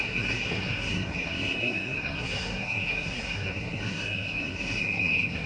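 Steady high-pitched chirring of small animals outdoors, with a fainter short note repeating a little less than twice a second.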